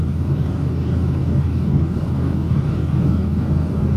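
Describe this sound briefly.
Car driving along at road speed, heard from inside the cabin: a steady low rumble of engine and road noise.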